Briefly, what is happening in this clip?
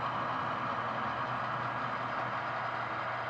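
Diesel engine sounds from the on-board sound decoders of three HO scale GP-series yard locomotives (a GP39-2, a GP38-2 and a GP15-1) running together as the consist pulls out.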